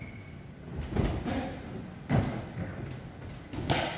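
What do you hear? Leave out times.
Skateboards on wooden ramps.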